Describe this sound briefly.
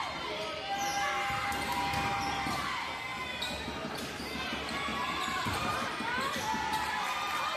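Basketball bouncing on a hardwood gym floor during play, with sneakers squeaking and spectators' voices, all echoing in the gym.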